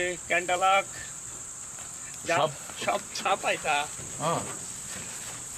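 Insects keeping up a steady high-pitched drone in the background.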